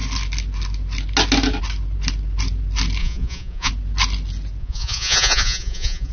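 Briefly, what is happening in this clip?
Sprinkles and glitter rattling in plastic shaker bottles as they are shaken out over slime in a glass.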